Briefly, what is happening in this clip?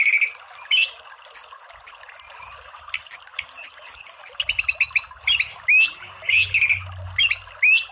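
White-rumped shama (murai batu) singing continuously: loud whistled phrases, quick upward-sweeping notes and fast rapid-fire chattering bursts ("tembakan"), over a steady hiss.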